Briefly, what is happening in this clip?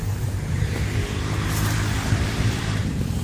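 Steady low hum of motor traffic, with a hiss that swells and fades a few times as vehicles go by.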